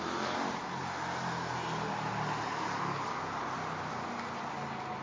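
A motor vehicle driving past close by, its engine getting louder about half a second in and then easing off slowly. A thin steady whine starts near the end.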